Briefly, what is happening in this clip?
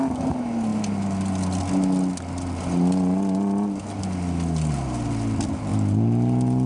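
BMW E36 M3's straight-six engine heard from inside the cabin, driven hard through an autocross course: it revs up and drops back again and again, in short climbs broken by lifts and braking between the cones.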